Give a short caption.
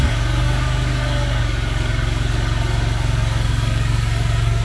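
AGT CRT23 mini skid steer's engine running steadily as the tracked machine drives, its pitch shifting a little with the throttle.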